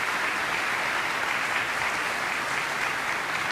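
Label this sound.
applause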